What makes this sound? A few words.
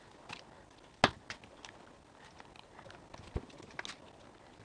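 steering wheel parts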